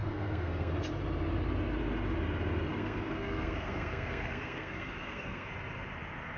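A passing vehicle: a steady low rumble that swells about one and a half seconds in, then slowly fades, and cuts off abruptly near the end.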